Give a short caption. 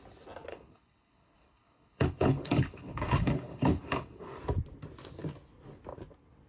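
Light plastic clicks, taps and clatters of a toy kitchen set being handled, its small parts and doors moved about.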